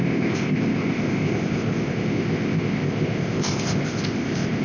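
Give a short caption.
Car wash machinery running steadily with a rumbling hiss and swells of high spraying.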